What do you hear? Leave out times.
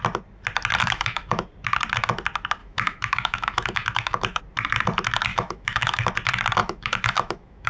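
Typing on a TU40 plastic 40% mechanical keyboard with Gateron Ink Box Black linear switches, XMI Cyrillic R keycaps, case foam, PCB foam and tape mod.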